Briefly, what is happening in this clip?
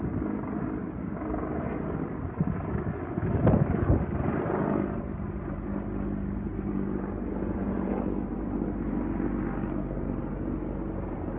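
Large helicopter flying overhead: a steady drone from the rotor and engines.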